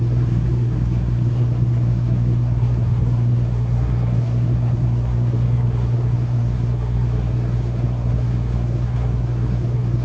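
Steady drone of a truck's engine and road noise, heard from inside the cab while cruising at highway speed.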